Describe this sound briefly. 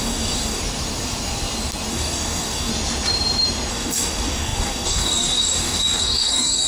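Electric locomotive rolling past close by: a steady low rumble of wheels on rail that grows louder.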